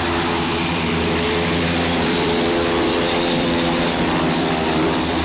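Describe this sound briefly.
Pratt & Whitney PT6A turboprop engines of taxiing military trainer aircraft running at low power close by. A steady, loud propeller drone with a thin high turbine whine, its pitch drifting slightly as the aircraft roll past.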